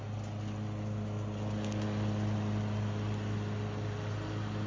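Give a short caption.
Troy-Bilt riding lawn mower engine running steadily while the blades cut grass and blow clippings out of the deck, giving an even, loud hum.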